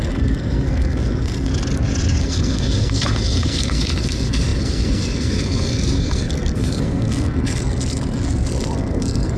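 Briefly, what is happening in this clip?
Wind rumbling on the microphone over lakeside outdoor ambience, with scattered faint clicks and rustles.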